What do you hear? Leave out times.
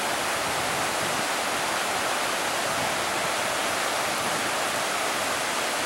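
Small splashes and trickling of water as hands scoop from a shallow rocky stream.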